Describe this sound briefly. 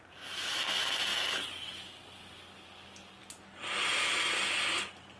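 Vapers drawing on box-mod vapes and blowing out clouds of vapour.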